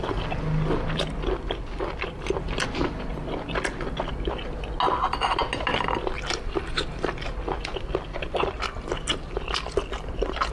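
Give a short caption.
Close, small handling sounds of cooked conch being worked out of its shell and peeled by hand: scattered sharp clicks of a chopstick and fingers against the shell, with soft wet squishing of the meat.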